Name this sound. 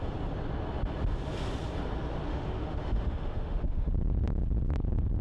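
wind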